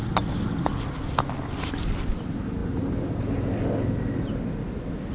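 Wind rumbling on the microphone outdoors, a steady low hum beneath it, with three light clicks in the first second and a half.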